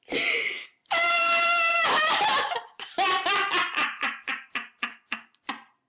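A man laughing hard: a sharp breath, then a long high-pitched squeal of about a second that trails off, then a run of short rhythmic laughs, about three a second, fading toward the end.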